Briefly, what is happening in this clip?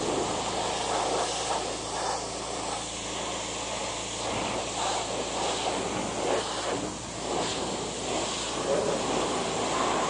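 Pressure washer spray hitting a zero-turn mower to rinse off cleaning foam, a loud steady hiss over a low running hum.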